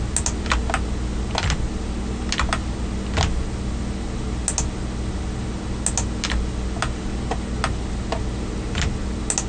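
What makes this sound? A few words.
computer keyboard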